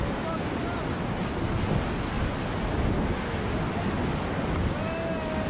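Whitewater rapids rushing loudly and steadily around a river raft, with wind buffeting the camera microphone.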